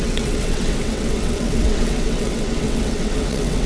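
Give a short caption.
Scania N94UB single-deck bus's diesel engine running, with low road rumble, heard from inside the passenger saloon.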